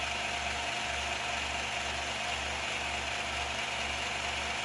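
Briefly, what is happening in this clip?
Film projector running steadily.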